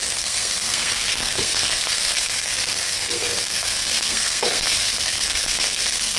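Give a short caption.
Halved tomatoes sizzling in hot mustard oil in a pan, a steady frying hiss. Short clicks and scrapes of a metal spatula against the pan come now and then as the tomato halves are turned over.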